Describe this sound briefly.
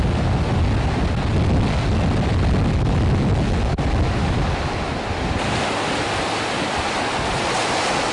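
Surf breaking and washing in the shallows, with wind buffeting the microphone.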